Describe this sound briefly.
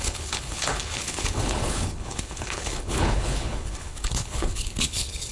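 Hands crushing and crumbling burnt reformed gym chalk: a dense, gritty crunching and crackling of chunks breaking apart, with many small sharp snaps.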